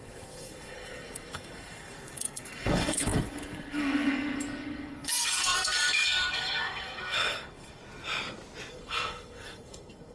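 Two heavy thumps, then a steel sword blade clattering onto stone and ringing as it falls, the loudest sound here. It is followed by a few short gasping breaths.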